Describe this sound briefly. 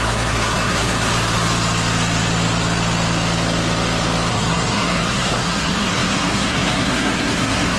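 Tractor engine running steady, driving a PTO sawmill.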